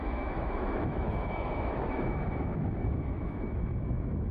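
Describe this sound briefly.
Airbus A319's CFM56 jet engines spooling up for the takeoff roll.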